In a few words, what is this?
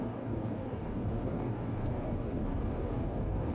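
car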